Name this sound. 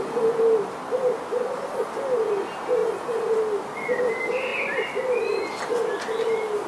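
dove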